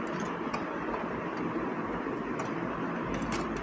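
Scattered light clicks and ticks as the engine controller circuit board is pushed into place in a Canon LBP 2900 laser printer's sheet-metal chassis, over a steady background hiss.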